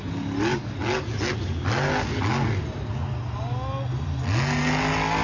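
Monster truck's supercharged V8 engine revving up and down in short blips, then from about four and a half seconds held at high revs under a louder, steady rush of noise.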